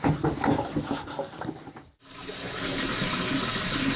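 Cloth wiping the sheet-metal lid of a CD player, window cleaner on it, in a quick run of rubbing strokes that fade out about two seconds in. After a brief silence, a steady even hiss begins.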